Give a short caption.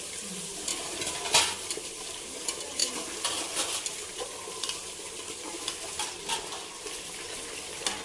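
Potato chunks deep-frying in hot oil in an aluminium pressure cooker pot: a steady sizzle with frequent sharp crackles and pops.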